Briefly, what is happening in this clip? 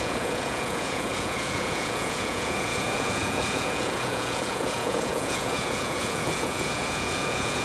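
Motorcycle being ridden at road speed: a steady engine note with a high whine above it, under loud rushing wind and road noise.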